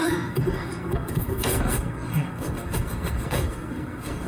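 Kitchen knife cutting into a whole watermelon on a wooden cutting board, with a few scattered soft knocks and crackles as the blade works through the rind.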